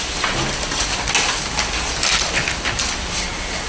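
Paper ballot slips rustling and being handled, with scattered light clicks and knocks.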